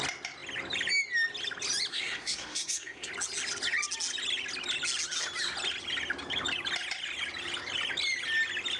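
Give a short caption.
Budgerigars chattering and warbling without a break: a dense stream of short chirps and squawks mixed with a few gliding whistles.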